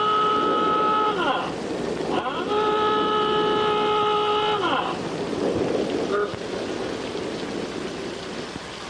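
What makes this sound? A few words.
car horn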